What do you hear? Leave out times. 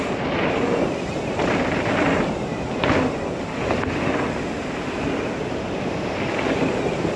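Wind rushing over a helmet-camera microphone during a fast mountain-bike descent on a dirt trail, with steady tyre noise and frequent short rattles and knocks from bumps in the trail.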